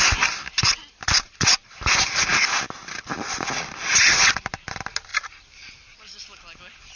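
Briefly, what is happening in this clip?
Dog sniffing and panting hard with its nose down a rabbit burrow, right at the microphone.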